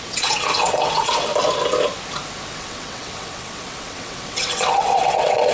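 Red wine poured from a bottle into a cut-crystal wine glass, a splashing, gurgling pour lasting under two seconds. After a pause, a second pour into another glass begins about four and a half seconds in.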